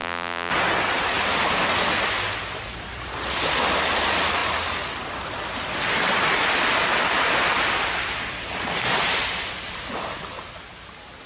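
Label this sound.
ocean waves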